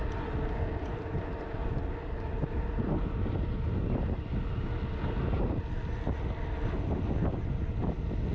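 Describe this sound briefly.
Wind rushing over the microphone with tyre noise from a loaded touring bicycle rolling steadily along an asphalt road, a loud, continuous rumble.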